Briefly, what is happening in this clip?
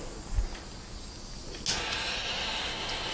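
A lump of salt exploding under a butane torch flame.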